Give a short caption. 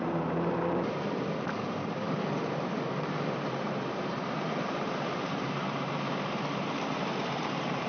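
Steady engine and road noise of a vintage 1930s-style limousine driving along.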